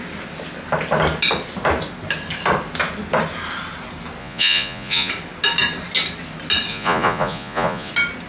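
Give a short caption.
Metal forks and spoons clinking and scraping on ceramic plates while food is scooped up: irregular clusters of sharp clinks.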